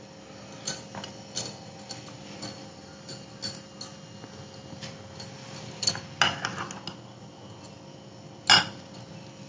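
Metal spoon clicking and scraping against a small bowl of khoya, a few scattered light clicks with the loudest one near the end.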